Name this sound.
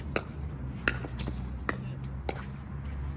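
pickleball paddle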